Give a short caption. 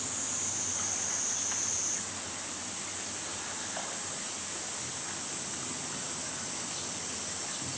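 A crow cawing.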